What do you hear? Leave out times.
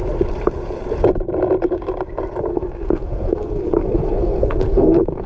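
Underwater sound through a camera's waterproof housing: a muffled, steady rumble of water with many scattered sharp clicks.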